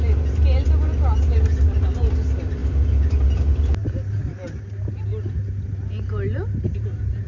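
A vehicle engine running with a loud low rumble, whose note shifts about three and a half seconds in, with people's voices talking over it.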